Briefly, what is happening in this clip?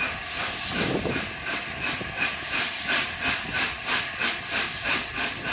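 LNER A4 Pacific 60009 'Union of South Africa', a three-cylinder steam locomotive, working along at speed, heard close up from its cab side.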